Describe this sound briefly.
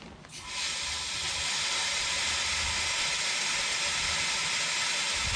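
Compressed-air blow gun hissing into a lawnmower gas tank under a plastic bag, in several bursts that start and stop abruptly, blowing out a tank flooded with water.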